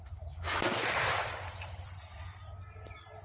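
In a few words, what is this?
firecracker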